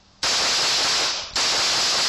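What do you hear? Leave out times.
Semi-automatic pistol fired in fast strings, so loud that the recording clips and the shots run together.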